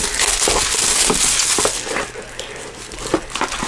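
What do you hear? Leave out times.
Clear plastic shrink-wrap being torn and crinkled off trading-card boxes, with the cardboard boxes being handled and opened.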